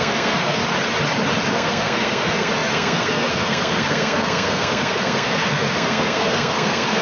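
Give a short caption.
A shallow forest stream running over rocks.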